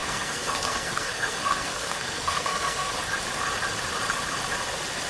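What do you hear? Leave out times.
Bathroom faucet running into a sink while makeup brushes are rinsed under the stream, a steady splashing hiss.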